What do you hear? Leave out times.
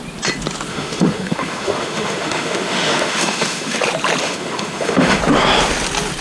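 Kayak being paddled through marsh reeds: several scattered sharp knocks and splashes of the paddle.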